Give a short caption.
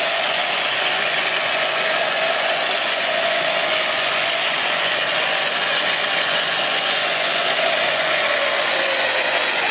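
Cordless-drill motor driving a homemade electric longboard's rear wheel in a burnout, whining as the wheel spins in place on sandy pavement, over a hiss of spraying grit.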